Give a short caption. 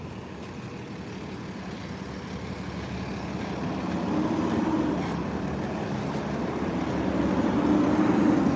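Street traffic.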